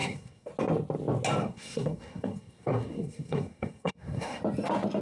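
Irregular clinks and knocks of a metal sewing machine head being handled and wiped on a hard floor, with rubbing and crinkling as protective plastic film is peeled off it.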